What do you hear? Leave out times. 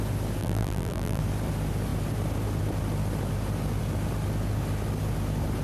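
2014 2-ton Goodman central air conditioner's outdoor condensing unit running just after start-up: a steady hum with the rush of air from the condenser fan.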